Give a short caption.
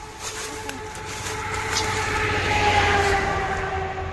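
A distant engine drone.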